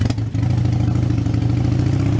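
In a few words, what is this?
motorcycle engine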